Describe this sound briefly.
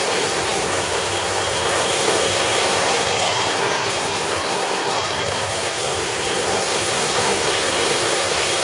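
Upright bagless vacuum cleaner running steadily as it is pushed over a rug: a continuous motor hum and rush of suction that swells and eases slightly with each stroke.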